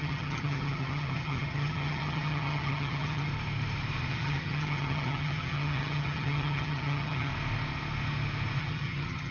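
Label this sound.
ATV engine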